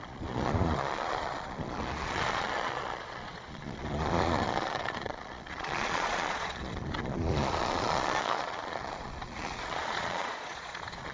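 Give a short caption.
Skis carving over packed snow.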